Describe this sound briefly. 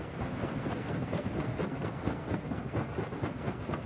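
Stone jaw crusher running under load, rock rattling and grinding between the jaws in a steady, dense clatter over a low rumble.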